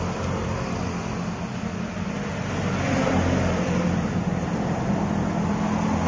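Steady hum of a motor vehicle engine running nearby, growing a little louder about halfway through, with a brief clicking near the end.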